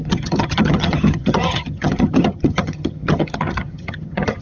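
A rapid, irregular run of clicks, knocks and rattles from handling a fish and fishing tackle on a kayak, over a low rumble, with a short voice sound in the middle.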